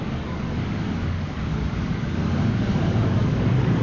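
A steady low rumbling noise, growing a little louder toward the end.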